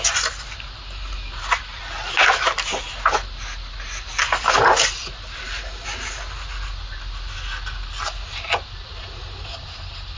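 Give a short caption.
Pages of a paperback coloring book being turned one after another.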